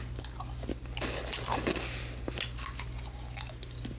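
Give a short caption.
Close-miked popcorn eating: irregular crunching and crinkling crackles.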